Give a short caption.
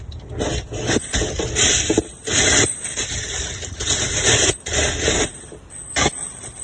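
Packing material being handled and rummaged through.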